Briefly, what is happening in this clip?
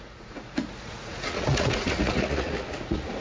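A cardboard box and the packaging inside it being handled: irregular rustling, scraping and knocks.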